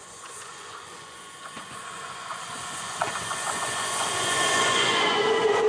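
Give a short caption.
DB class 442 Bombardier Talent 2 electric multiple unit approaching and passing at speed.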